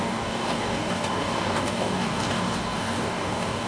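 Steady mechanical room hum, with a few faint clicks as a motherboard is handled.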